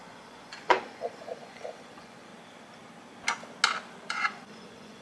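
A few soft, sharp clicks and taps from handling a waffle maker: one clear click about a second in with a few faint taps after it, then a quick run of clicks near the end, as a knife taps against the nonstick waffle plates while cooked waffles are lifted out.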